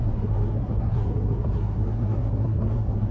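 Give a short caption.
A steady low mechanical hum runs unchanged under faint outdoor background noise, with only a few faint scattered clicks.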